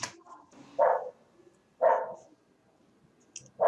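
A dog barking three times, about a second apart.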